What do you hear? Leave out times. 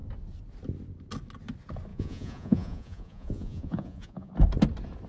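Clicks, knocks and rustling from someone moving about in a parked car's driver's seat.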